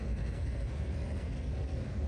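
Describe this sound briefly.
Autorack freight cars rolling past: a loud, steady rumble of steel wheels on the rails.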